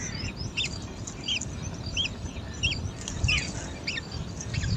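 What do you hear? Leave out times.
Outdoor birdsong: many short chirps and calls from several small birds, scattered throughout, over a low rumble.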